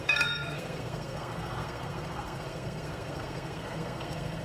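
A single ringing clang of struck steel about a third of a second in: a blow on the tractor-trolley's steel rear axle to knock its bearing loose. It sits over a steady low hum of an engine idling.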